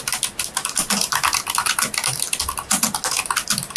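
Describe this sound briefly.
Continuous typing on a Razer DeathStalker V2 Pro low-profile wireless keyboard with linear red optical switches: a fast, uneven stream of keystroke clacks.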